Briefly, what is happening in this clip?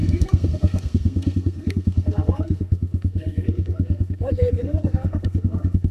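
Kawasaki KLX 150 trail bike's single-cylinder four-stroke engine running while riding.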